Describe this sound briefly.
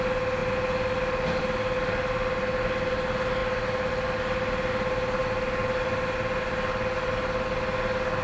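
Steady machine hum carrying one constant, unwavering tone.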